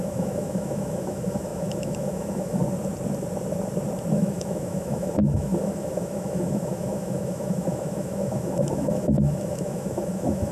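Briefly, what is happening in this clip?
Steady low, muffled hum and hiss, broken by sharp knocks.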